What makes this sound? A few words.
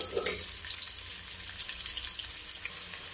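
frying onions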